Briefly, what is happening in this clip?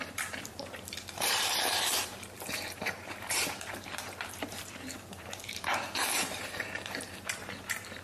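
Chopsticks clinking and scraping against a ceramic bowl as rice is stirred and scooped: many short clinks throughout.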